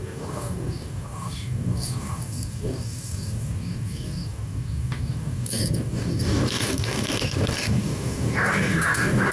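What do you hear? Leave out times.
Green chillies frying in hot oil in a pan.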